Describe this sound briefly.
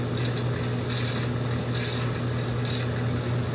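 Microwave oven running while heating cookies: a steady low electrical hum, with light crackles and ticks now and then.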